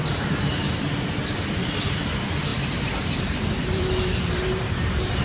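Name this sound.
chirping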